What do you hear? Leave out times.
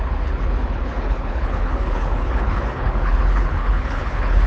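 Distant road traffic from a jammed multi-lane junction: a steady hum of many car and truck engines and tyres.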